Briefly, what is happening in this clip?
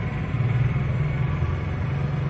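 A steady low rumble, like an engine idling, runs throughout.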